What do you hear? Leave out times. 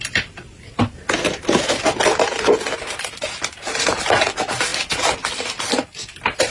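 A kitchen knife prying and scraping at the lid of a metal tin can, with irregular metallic clicks and scrapes as the can is worked open and handled.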